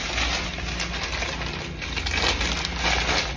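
Thin plastic mailer bag crinkling as it is handled, a light, irregular rustle.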